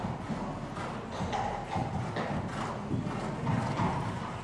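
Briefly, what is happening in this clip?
A horse cantering and jumping on sand arena footing, its hoofbeats in a steady run of dull knocks.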